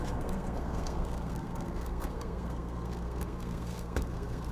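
A small screwdriver and wire working a screw terminal on a circuit board: a few faint clicks and taps over a steady low hum.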